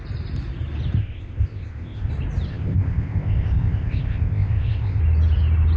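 Outdoor ambience: scattered bird chirps over a low, steady rumble that swells slightly toward the end.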